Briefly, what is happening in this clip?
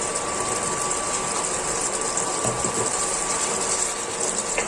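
Sardines in tomato sauce simmering and bubbling in a nonstick frying pan, over the steady whirr of a portable electric cooktop's cooling fan, with scattered light clicks and scrapes from a wooden spatula.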